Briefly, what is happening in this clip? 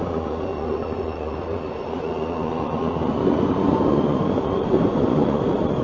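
Motorcycle on the move: the engine runs at a steady hum under heavy wind and road noise.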